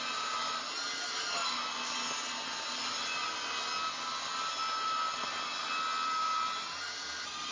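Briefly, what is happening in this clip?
Table saw ripping a wooden board lengthwise into a 1.5-inch strip against the fence.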